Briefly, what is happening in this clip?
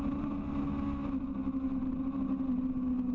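Sport motorcycle engine running hard on a racetrack, heard from a camera mounted on the bike over wind noise.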